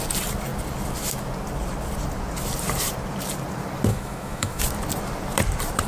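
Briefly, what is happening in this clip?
Wood being chopped with a blade.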